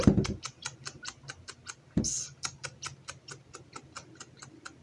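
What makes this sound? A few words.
ticking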